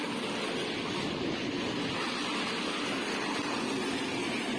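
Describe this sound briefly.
Freight train's open wagons rolling past close by: steady, loud noise of steel wheels on the rails.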